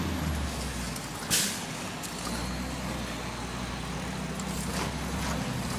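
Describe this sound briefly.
Garbage truck engine running close by, its low hum rising and falling.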